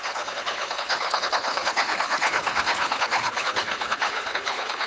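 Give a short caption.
Märklin/Trix HO-scale Bavarian S3/6 model steam locomotive and its coaches running along model track: a fast, dense clicking and rolling of metal wheels on rails.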